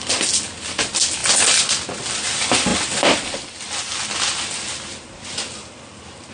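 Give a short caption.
Plastic shrink wrap crinkling and rustling as it is pulled off a cardboard retail box.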